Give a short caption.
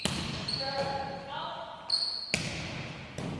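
Volleyball being struck during a rally.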